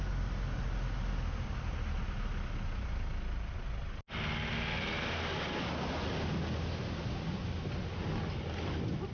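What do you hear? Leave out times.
Off-road jeep engine running steadily in low gear, heard from inside the cab.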